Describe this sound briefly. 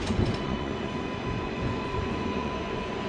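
New York City subway train in a station, with a steady electric hum and rumble.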